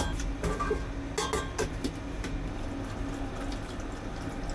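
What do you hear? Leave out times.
Cooking at a stove: chicken pieces and curry broth splashing in a steel pot, with scattered clinks and knocks of a spatula and containers against the pot. A steady low rumble runs underneath.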